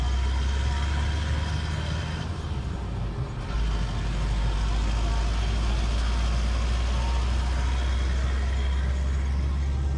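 Low, steady rumble of a car's road and engine noise heard from inside the cabin while driving.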